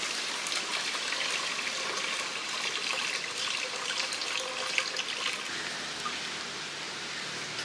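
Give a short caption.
Water poured from a clay pot into a shallow clay bowl, trickling and splashing steadily.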